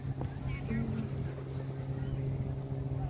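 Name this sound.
engine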